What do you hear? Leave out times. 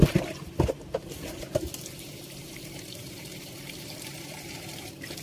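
Sharp clicks and knocks of a knife and hands working a triggerfish on a wooden chopping block, over a steady motor hum.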